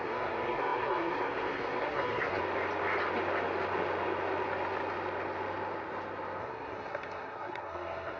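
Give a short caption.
Bauer BG 36H rotary piling rig running steadily while drilling, its engine and hydraulics giving a constant mechanical noise with a low hum.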